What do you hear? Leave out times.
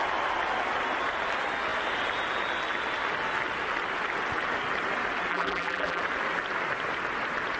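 A large stadium crowd applauding steadily.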